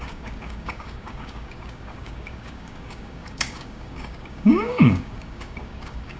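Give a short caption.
Close-up chewing of a spoonful of creamy fusilli with bacon and crisp napa cabbage.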